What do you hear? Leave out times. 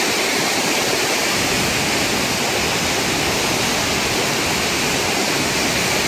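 Flash-flood waterfall pouring into a canyon and a muddy torrent rushing over boulders: a loud, steady rush of water.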